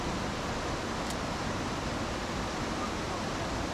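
River rapids rushing over boulders, a loud, steady roar of white water.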